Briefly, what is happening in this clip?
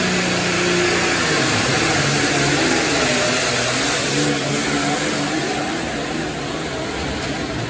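Modified pulling tractor running at full power, loud and continuous, its engine pitch wavering as it drags the weight-transfer sled down the dirt track.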